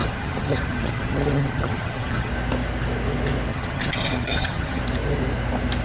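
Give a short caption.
Chopsticks and a metal spoon clicking against a ceramic bowl while noodles are eaten: a few light clicks.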